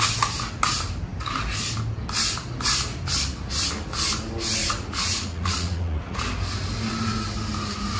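Chinese diabolo being whipped on its string between two hand sticks: a run of about ten short, hissing rasps at roughly two a second, from the string running over the spinning spool's axle and the sticks sweeping, between about one and a half and six and a half seconds in, with two similar strokes about half a second in.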